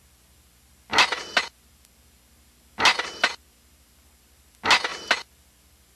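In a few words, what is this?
clank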